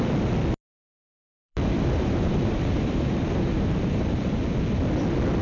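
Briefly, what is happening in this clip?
Airflow of paragliding flight buffeting an action camera's microphone: a loud, steady wind rush, heaviest in the low end.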